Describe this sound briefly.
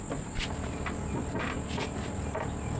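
Hand screwdriver turning wood screws into a plywood boat deck.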